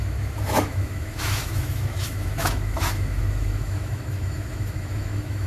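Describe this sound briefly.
Flatbread being handled in a non-stick frying pan on the stove.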